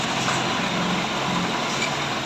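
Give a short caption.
Mitsubishi FD20 diesel forklift's engine running steadily.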